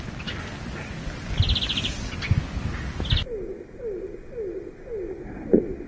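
A small songbird's quick buzzy trills over wind rumbling on the microphone. A little past halfway the sound turns slow-motion and dull, and the bird's notes stretch into a row of low falling tones.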